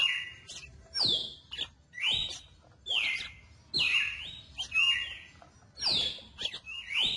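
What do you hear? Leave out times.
Red-cowled cardinal (galo-de-campina) singing.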